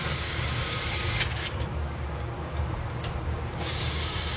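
Cordless drill-driver whirring as it drives the bucking-spike screws into a chainsaw's body, in two runs: one at the start lasting about a second and a half, and another beginning near the end.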